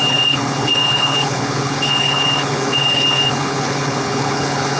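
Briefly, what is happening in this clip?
Overload alarm of a Greer RCI 510 load moment indicator on an RT 780 crane.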